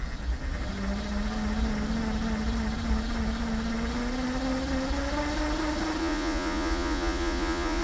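Lightning Rods Big Block mid-drive e-bike motor spinning unloaded. Its whine starts about half a second in and rises smoothly in pitch as the power is raised, then holds steady.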